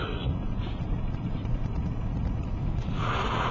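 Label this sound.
exhale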